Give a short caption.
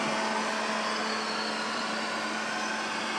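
LeFant M500 robot vacuum running.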